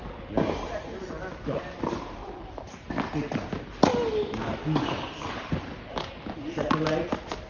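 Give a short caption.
Tennis ball struck by a racket and bouncing on an indoor hard court, in sharp knocks.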